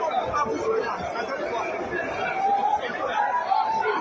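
Several people's voices chattering and calling out at the side of a football pitch.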